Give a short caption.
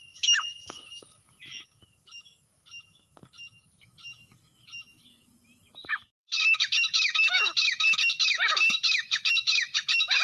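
Grey francolins calling, a hunting lure call.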